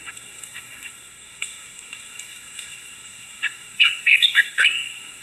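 Asian red-eyed bulbul calling: faint scattered chip notes, then a loud burst of six or seven quick rising and falling notes lasting a little over a second, starting about two-thirds of the way through.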